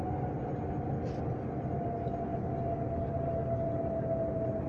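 Passenger train running with a steady rumble and a single whine that slowly falls in pitch.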